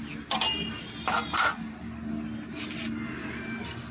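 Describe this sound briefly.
Hand tools (a handsaw, a hammer and pliers) knocking and clattering against a concrete floor as they are picked up and set down: a few separate sharp knocks.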